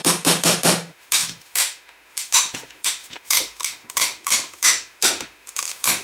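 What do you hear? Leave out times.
Side cutters snipping and cracking through the hard plastic housing of an airbag control module's connector.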